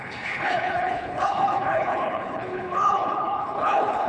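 Basketball shoes squeaking on a gym's hardwood court and a basketball bouncing, echoing through a large gym, with players' voices. The squeaks overlap into long high squeals that rise and fall.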